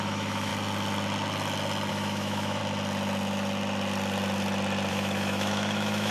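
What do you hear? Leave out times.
International Harvester 766 tractor's diesel engine under heavy load, pulling a weight-transfer sled at a steady crawl. The engine note holds even.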